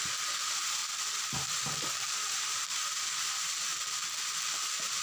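Kalmi saag and potatoes frying in oil in a kadhai over a low gas flame: a steady, even sizzle, with a few soft knocks of a spoon stirring in salt.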